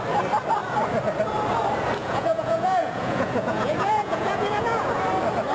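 Ringside crowd noise: many voices shouting and chattering over one another, with no single clear speaker.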